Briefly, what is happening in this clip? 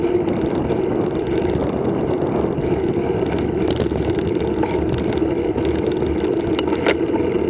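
Mountain bike rolling along a concrete track: the knobby tyres make a steady rolling hum, with a few sharp knocks from bumps in the surface.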